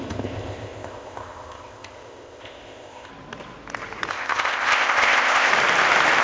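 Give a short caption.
A few light knocks.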